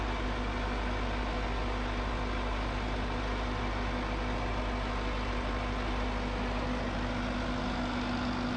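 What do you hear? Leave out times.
1959 Massey Ferguson 65's 3.3-litre four-cylinder diesel engine running steadily.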